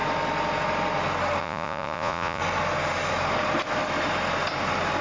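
Diesel engine of a small tracked excavator running steadily.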